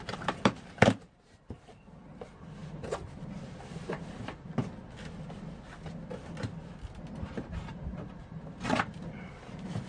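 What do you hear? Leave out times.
A cardboard shipping box being opened by hand: packing tape cut and peeled, flaps pulled open.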